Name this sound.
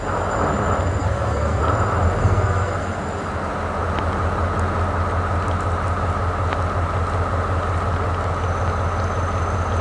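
locomotive engine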